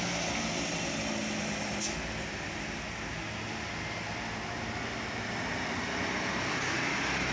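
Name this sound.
truck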